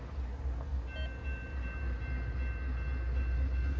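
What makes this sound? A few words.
train horn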